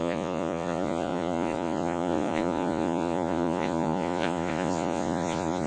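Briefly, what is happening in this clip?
JCB 3DX backhoe loader's diesel engine running steadily under hydraulic load while the backhoe digs and swings a loaded bucket.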